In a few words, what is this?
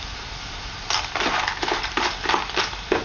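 clattering objects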